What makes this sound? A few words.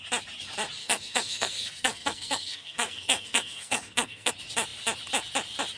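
egret chicks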